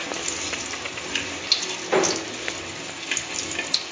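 Batter-coated banana fritters (bajjis) frying in hot oil in an aluminium kadai: a steady sizzle with scattered small crackles and pops. A brief louder bump about two seconds in.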